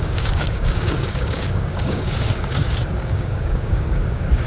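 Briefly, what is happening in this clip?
Soft rustling and scraping of clothing, gloves and a traditional bow with its quiver and arrows being moved, in a few short bouts of faint crackles, over a steady low rumble.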